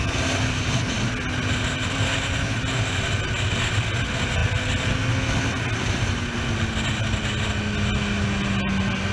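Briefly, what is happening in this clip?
Honda sport motorcycle engine heard from onboard, its pitch repeatedly rising and falling as the rider accelerates, shifts and rolls off through the bends. Wind noise rushes over the microphone throughout.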